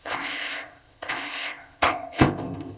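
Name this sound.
griddle sizzle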